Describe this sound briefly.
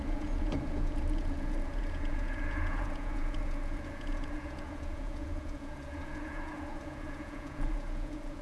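Car engine and road noise heard from inside the cabin as the car slows down and comes to a stop in traffic, the low rumble dying away toward idle.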